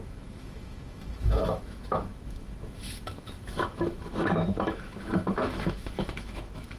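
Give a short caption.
Scattered metallic clicks and knocks of parts and hand tools being handled on a Land Rover TD5 diesel engine as the centrifugal oil filter is taken off.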